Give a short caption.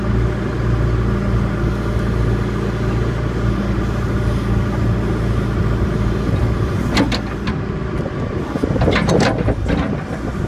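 Diesel engine of a John Deere backhoe loader running steadily as the backhoe works its bucket against a large log.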